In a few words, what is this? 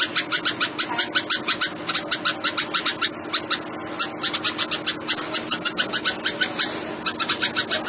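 bulbul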